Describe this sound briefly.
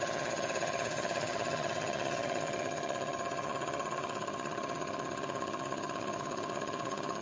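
XNS300 common rail injector test bench running: its drive motor and high-pressure pump hum steadily with several fixed tones while it holds 100 MPa rail pressure for the injector's emission-point test step.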